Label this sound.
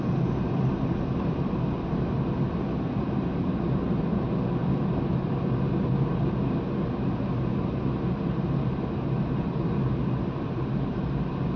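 car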